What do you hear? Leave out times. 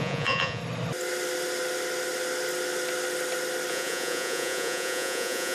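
Kitchen sounds at a stovetop pan: scattered clicks and clinks of the pan and utensils over a steady low hum.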